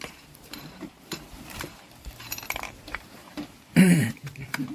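Scattered light metallic clicks and clinks as a battery's terminal clamps are handled and fitted onto its posts, with a brief loud voice about three and a half seconds in.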